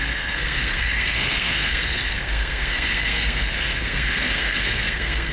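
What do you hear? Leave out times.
Steady rush of airflow over a GoPro's microphone on a paraglider in flight: a low buffeting rumble under a constant hiss.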